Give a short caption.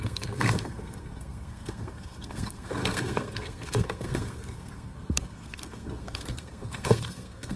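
Dual-chamber plastic compost tumbler being turned by hand, giving irregular knocks and scrapes as the wet compost inside tumbles around.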